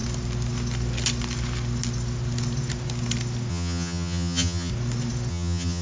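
A few light, sharp clicks of small hard objects being handled, about a second in, two seconds in and again later, over a faint steady low electrical hum.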